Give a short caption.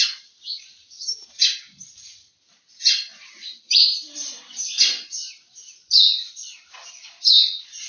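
Indian ringneck (rose-ringed) parakeet calling on and off with short, high chirps, broken up by a few louder shrill calls that swoop in pitch.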